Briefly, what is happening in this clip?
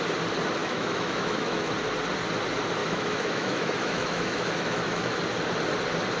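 Steady rushing noise with a faint low hum that does not change, with no separate pen strokes standing out.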